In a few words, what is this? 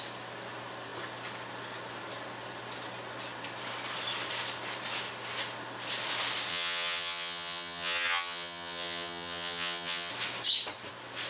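aluminium foil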